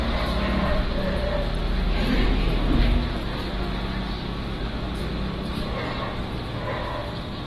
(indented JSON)
{
  "title": "塘岐村, Beigan Township - In the bus station",
  "date": "2014-10-14 07:40:00",
  "description": "In the bus station, A small village in the morning",
  "latitude": "26.22",
  "longitude": "120.00",
  "altitude": "10",
  "timezone": "Asia/Taipei"
}